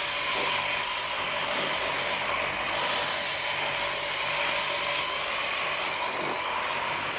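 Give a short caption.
JPT 1800-watt electric pressure washer running steadily, its motor humming under the hiss of the water jet as it rinses foam off a car's painted bodywork.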